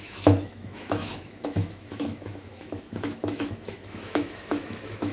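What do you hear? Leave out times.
Spoon beating thick rice and urad dal batter in a stainless steel bowl.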